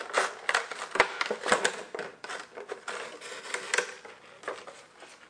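Clear plastic packaging tray crinkling and clicking in quick irregular bursts as a vinyl figure is worked out of it by hand, easing off about five seconds in, with a few more crackles near the end.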